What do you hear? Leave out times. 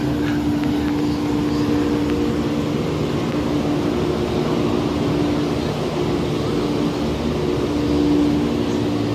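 Loud, steady droning noise with a low humming tone that drops out briefly a few times.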